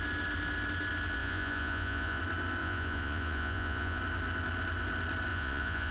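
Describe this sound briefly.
Light turbine helicopter in flight, heard from inside the cockpit: a steady high turbine whine over the rapid low beat of the rotor.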